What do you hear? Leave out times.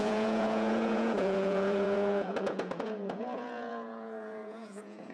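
Race car engine running hard through the gears, its pitch gliding up and stepping with each shift.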